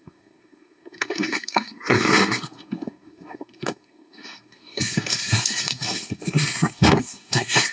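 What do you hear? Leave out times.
A cardboard shipping case being handled and opened: a box cutter slitting the packing tape, with irregular scraping and thunks of the cardboard as the flaps are pulled open.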